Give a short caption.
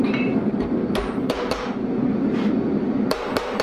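Hand hammer striking red-hot steel bar stock on a steel swage block, bending it into the curved tines of a grappling hook.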